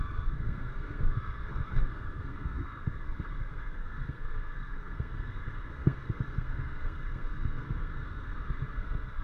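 Honda CBF150's single-cylinder four-stroke engine running steadily under way, with frequent irregular low knocks and thumps from the motorcycle jolting over a rough dirt track; the biggest jolts come about one and one and a half seconds in.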